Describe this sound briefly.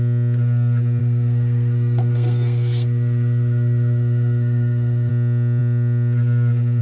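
Dental laboratory model vibrator running, a steady electric buzz while wet dental stone is vibrated into an impression. Three or four brief scrapes break in: the spatula scooping stone from the mixing bowl.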